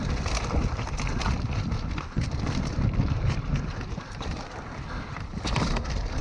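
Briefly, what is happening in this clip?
Mountain bike riding fast down a rocky dirt trail: wind noise on the microphone with the tyres rolling over loose stones and dirt, and frequent sharp clicks and rattles from the bike over the rough ground.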